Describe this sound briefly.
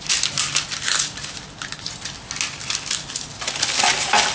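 Baking parchment paper rustling and crinkling in many short, faint strokes as it is snipped with scissors, creased flat and pressed into a metal loaf tin as a liner.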